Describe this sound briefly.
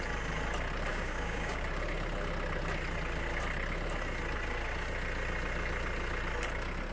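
Kubota MX4700 tractor's four-cylinder diesel engine running steadily.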